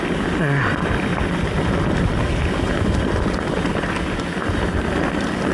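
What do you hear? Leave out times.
Wind rushing over an action camera's microphone during a fast mountain bike descent, with the tyres rolling and the bike clattering over a rough dirt trail. Frequent sharp knocks come from bumps and rocks.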